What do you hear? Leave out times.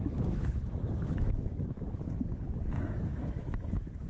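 Wind buffeting the camera microphone over rushing river water, a steady low rumble with scattered brief knocks and splashes.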